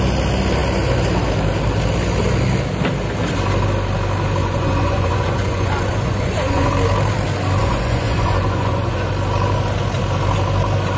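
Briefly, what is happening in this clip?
JCB 3DX backhoe loader's diesel engine running.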